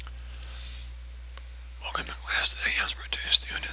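A steady low electrical hum on the recording. Faint computer mouse clicks come in the first half as the whiteboard software's tools are switched. A man's voice starts speaking about halfway through.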